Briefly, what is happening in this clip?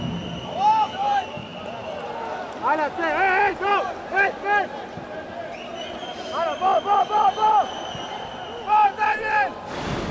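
Scattered short shouts and calls from players on a football pitch, heard across a largely empty stadium.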